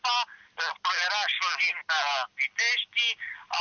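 Speech only: a man talking in Romanian over a telephone line.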